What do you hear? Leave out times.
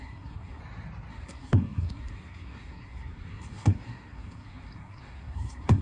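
Sledgehammer striking a large rubber tractor tire.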